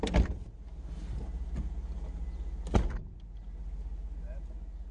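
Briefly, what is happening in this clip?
Parked car's engine idling with a steady low hum, while the occupants unbuckle and climb out: a series of clicks, rustles and knocks from seatbelts, seats and doors.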